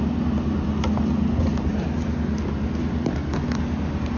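A steady low mechanical hum, with a few light ticks and one sharp click a little past three seconds in.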